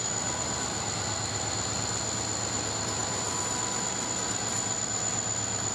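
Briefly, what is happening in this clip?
KiwiRail DFB-class diesel-electric locomotive hauling a work train as it approaches.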